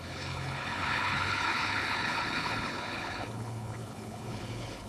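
A long breath close to the microphone, a steady airy hiss lasting about three seconds, taken while holding a lying spinal twist.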